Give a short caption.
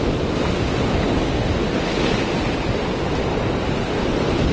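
Rough sea surf breaking and washing over rocks in a steady rush.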